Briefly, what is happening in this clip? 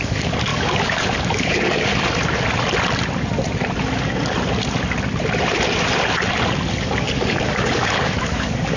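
Small waves washing up on a coral-sand beach.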